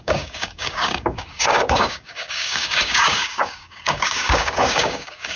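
Paper pages of a picture book being handled and turned: irregular rustling and swishing strokes, with a soft low bump about two-thirds of the way through.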